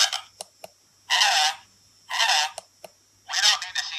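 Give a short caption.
Recorded Stormtrooper voice phrases played back one after another through a small, tinny speaker on a blaster sound board, a new short phrase at each trigger press. There are several brief phrases with short gaps between them, all thin with no bass.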